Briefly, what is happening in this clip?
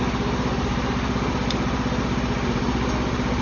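Truck's generator running with a steady low drone, so noisy close by.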